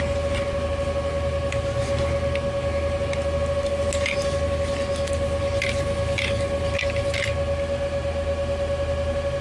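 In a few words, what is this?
pliers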